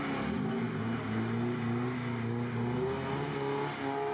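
Off-road 4x4 engine revving hard, its pitch wavering and gliding up and down.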